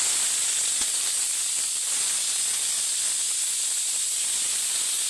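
Julienned vegetable strips frying in hot oil in a steel kadai: a loud, steady sizzle.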